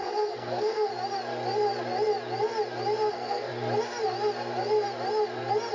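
KitchenAid stand mixer running on its lowest speed with the dough hook kneading a stiff pizza dough. The motor and gear whine wavers up and down about twice a second over a steady low hum.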